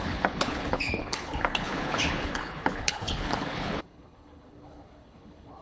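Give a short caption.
Table tennis rally: the celluloid/plastic ball struck back and forth by rubber-faced bats and bouncing on the table, a quick irregular run of sharp clicks.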